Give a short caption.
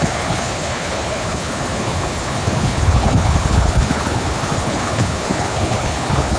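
Steady rush of a waterfall, with occasional low thuds.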